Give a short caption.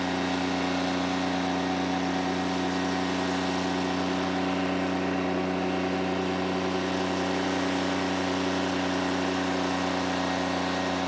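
M113 armoured personnel carrier under way, its engine and running gear making a loud, steady drone with an unchanging hum, heard from on top of the vehicle at the open hatch.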